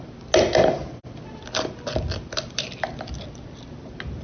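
An eggshell being cracked against a plastic cup: two sharp taps, then a run of small crackles as the shell is pried open.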